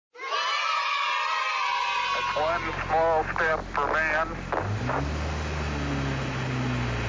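A 1993 Ford Aerostar's engine runs with a steady low hum that swells about four and a half seconds in as the van runs in the garage. A person's voice is heard briefly over it a couple of times.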